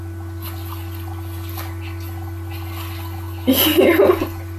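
Steady low electrical hum, with a brief loud burst of a woman laughing about three and a half seconds in.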